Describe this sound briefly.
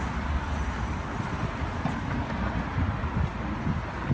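Steady traffic noise of cars and other vehicles passing on a busy city street.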